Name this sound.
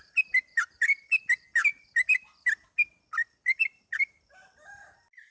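bulbul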